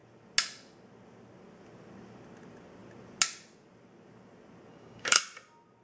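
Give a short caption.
Caulking gun clicking as its trigger is squeezed to push out clear silicone.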